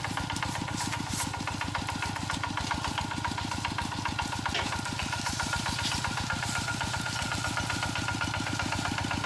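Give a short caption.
Kubota RT120 walking tractor's single-cylinder diesel engine chugging steadily with a fast, even beat as it drives along.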